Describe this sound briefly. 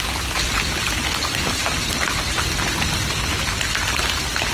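Steady rain falling, with many separate drops ticking irregularly close by.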